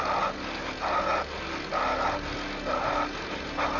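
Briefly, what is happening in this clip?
A car passing on the road.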